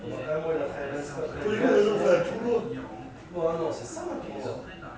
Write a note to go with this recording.
Living in a longhouse, my bother has funny neighbours. It's a motivated team of poker players. They play very often, sometimes win a lot but also sometimes loose very much ! On this quiet evening, they are discussing in their home.